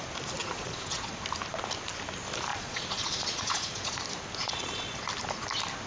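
A Rottweiler chewing a snack while lying down, making irregular wet clicks and smacks of jaws and teeth.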